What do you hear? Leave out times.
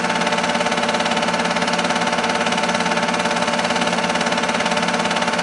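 Film-loop projector running: a steady motor and fan hum with a mechanical whir.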